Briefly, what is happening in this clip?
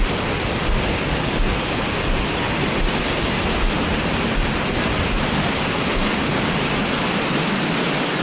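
Steady, full rushing of a tall waterfall pouring down a rock face onto rock and into a shallow pool.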